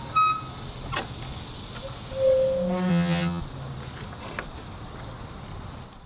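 Wooden gate door pushed open: a short high squeak, a sharp knock, then a loud low creak of the hinges lasting about half a second around two and a half seconds in. A steady background hum under it fades out near the end.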